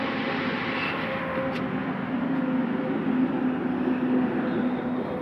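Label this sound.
vehicle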